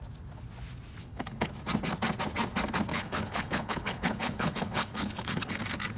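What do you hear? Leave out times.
Hand ratchet with a 10 mm socket clicking rapidly in runs with short pauses as it backs out the bolts along the underside of a car's front bumper.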